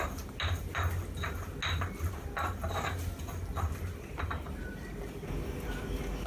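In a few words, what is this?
cookware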